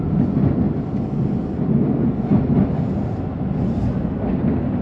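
Steady low rumble of a moving public-transit car, heard from inside while riding.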